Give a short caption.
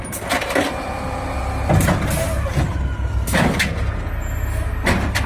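Natural-gas automated side-loader garbage truck idling while its hydraulic arm grabs, lifts and dumps a wheeled trash cart into the hopper, with repeated knocks and bangs of the cart and arm.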